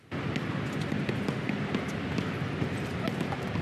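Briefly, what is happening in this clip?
Basketball bouncing on an outdoor hard court over a steady noisy hiss.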